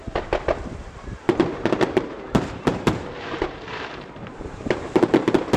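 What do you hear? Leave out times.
Aerial firework shells launching and bursting.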